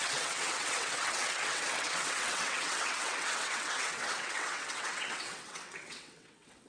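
Audience applauding, a dense clapping that holds for about six seconds and then dies away.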